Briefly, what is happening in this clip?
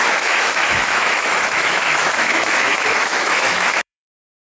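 An audience applauding steadily in a hall.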